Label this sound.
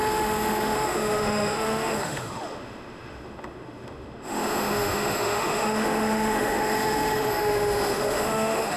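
kitchen motor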